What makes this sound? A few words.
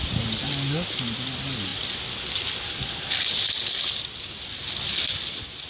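rustling vegetation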